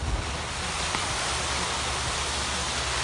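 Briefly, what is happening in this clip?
Leaf blower blasting air: a steady, rushing hiss with no break.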